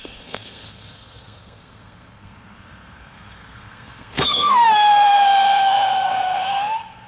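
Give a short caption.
Leslie Sputniks single-shot firework tube (Bombenrohr).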